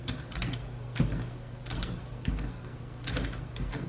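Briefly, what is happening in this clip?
Computer keyboard being typed on in short, irregular runs of key clicks, over a low steady hum.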